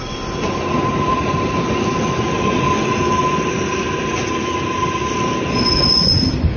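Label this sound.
train wheels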